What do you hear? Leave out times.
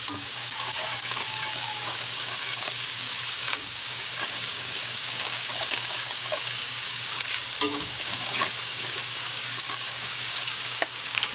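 A wok of crabs and mixed seafood sizzling steadily over the heat. Now and then there is a knock or clatter as handfuls of cooked crab and shellfish are dropped in.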